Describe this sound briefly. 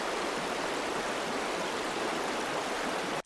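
Shallow river water running steadily, an even rushing sound.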